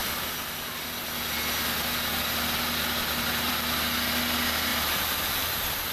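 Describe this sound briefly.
Sawmill band saw (36-inch) running and cutting lengthwise through a large mahogany log: a steady motor hum under a loud hiss of the blade in the wood.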